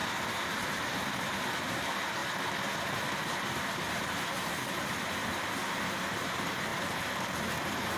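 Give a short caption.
Case skid steer's diesel engine running with a Centerline HS-57 manhole cutter attachment.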